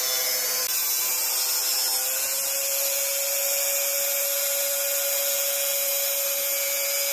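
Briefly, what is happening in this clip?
Angle grinder with a thin cut-off disc cutting through a steel saw blade: a steady motor whine under a loud hissing grind of disc on steel, the pitch sagging slightly a few times as the disc bites.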